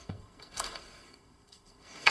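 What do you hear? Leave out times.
Clicks and knocks from a road bike frame and its removed rear wheel being handled and set down.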